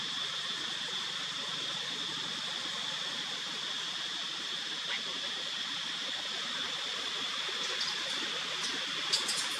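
A steady, even hiss with a high band running through it, and a few sharp clicks close together near the end.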